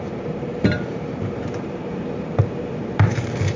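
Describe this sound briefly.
Kitchen knife and pumpkin pieces knocking on a plastic cutting board while a pumpkin is cut into cubes: about four separate sharp knocks.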